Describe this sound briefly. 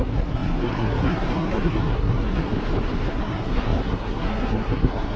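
Motorboat under way on open sea: wind buffeting the microphone over water rushing and slapping along the hull, with a steady engine drone underneath.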